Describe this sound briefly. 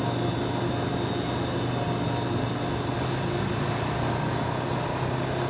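ATV engine running steadily while riding along a paved drive, a constant engine note with little change in pitch.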